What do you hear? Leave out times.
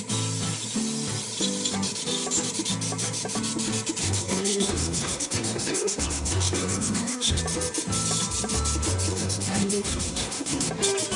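Continuous rapid rubbing and rasping, like sanding or scraping by hand, with a faint steady hum underneath.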